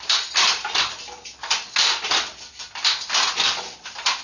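Wooden handloom clattering as it is worked: an uneven run of knocks and sliding rattles, about two a second.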